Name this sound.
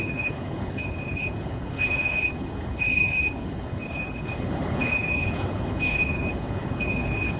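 reversing alarm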